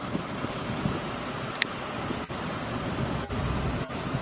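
Boeing 717's twin rear-mounted jet engines running as the airliner taxis: a steady, distant rumble and hiss. There is a single sharp tick a little under two seconds in.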